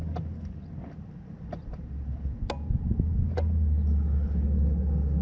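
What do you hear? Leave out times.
Several sharp relay clicks from the auxiliary relay box of a Mercedes 190E as the ignition is switched on, over a steady low rumble. The click comes from the relay next to the power-seat relay; the power-seat relay itself stays silent.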